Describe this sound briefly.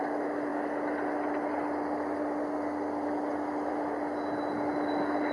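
A Piper PA-28 Cherokee's single piston engine and propeller at takeoff power, heard from a distance as a steady drone with a constant hum running through it.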